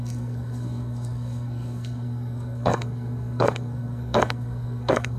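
Drinking soda through a plastic straw from a fountain cup: four short sucking gulps, evenly spaced about three-quarters of a second apart, beginning about halfway in. A steady low hum runs underneath throughout.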